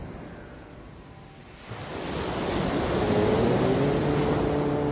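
Ocean surf washing on a beach, swelling louder about two seconds in. From about three seconds, a low droning tone slides up in pitch and settles into a steady held note.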